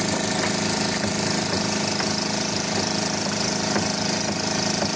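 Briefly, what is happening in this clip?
An engine running steadily at one constant speed, with a fast, even beat.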